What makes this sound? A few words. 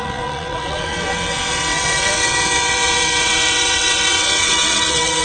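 air horn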